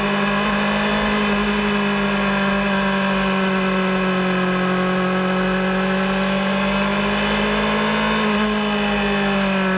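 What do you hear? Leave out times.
Racing motorcycle engine heard from an onboard camera, running hard at high revs.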